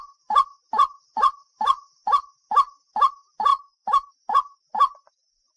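White-breasted waterhen calling: a harsh, croaking note repeated evenly about twice a second, a dozen times, stopping about five seconds in.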